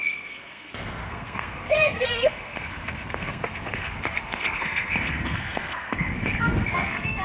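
Park ambience picked up by a 1974 AKG D99c binaural dummy-head microphone: birds chirping, and from about a second and a half in a louder steady rumble with scattered sharp clicks and a brief call.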